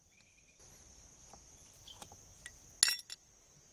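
Small metal clicks and a sharp, ringing metallic clink about three seconds in, as the propeller is worked off the shaft of an old Phantom Bantam trolling motor. Crickets chirp steadily in the background.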